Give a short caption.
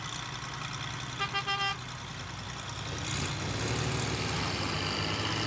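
Heavy farm machine's engine running steadily as it works through brush.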